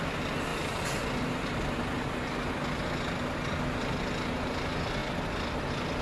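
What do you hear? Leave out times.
Heavy-haul truck diesel engines running steadily under load.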